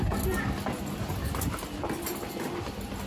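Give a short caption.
Footsteps of two people walking at an easy pace on stone-slab paving, a string of light irregular taps.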